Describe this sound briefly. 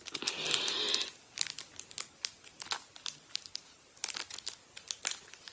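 Foil booster-pack wrapper crinkling and tearing as a Pokémon card pack is worked open by hand.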